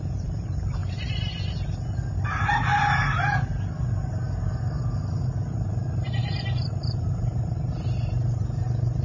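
A rooster crowing once, a drawn-out call of a little over a second about two and a half seconds in, over a steady low rumble.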